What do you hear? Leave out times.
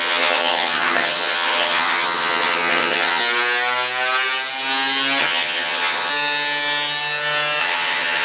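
Delta Shopmaster benchtop thickness planer running, its motor and cutterhead whining steadily as a board is fed through.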